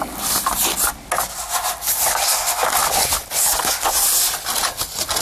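Packaging being handled as a mechanical keyboard is unpacked from its box: irregular rustling, crinkling and scraping with a few sharper clicks.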